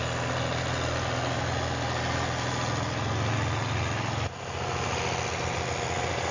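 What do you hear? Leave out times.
Heavy diesel engines of large four-wheel-drive farm tractors running steadily.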